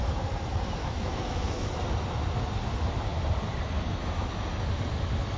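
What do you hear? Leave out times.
Keikyu 2000 series electric train pulling out past the platform, a loud, steady rumble of wheels and motors as the cars go by.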